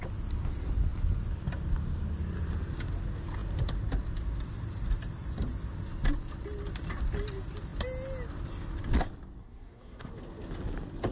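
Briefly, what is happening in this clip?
Wind buffeting the microphone over the low rumble of a city bike rolling on rough asphalt, with scattered clicks and rattles from the bike.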